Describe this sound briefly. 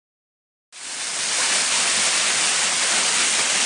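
Small mountain waterfall splashing steadily.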